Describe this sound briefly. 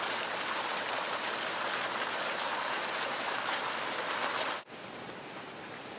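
Bubbling fountain jet splashing into a stone water channel.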